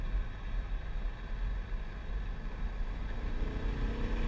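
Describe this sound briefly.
Chevrolet Corvette C7's V8 engine running hard at track speed, heard from inside the cabin along with wind and road noise.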